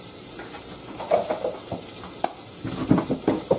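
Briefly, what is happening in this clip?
Chopped onion frying in bacon grease in a saucepan: a steady sizzle.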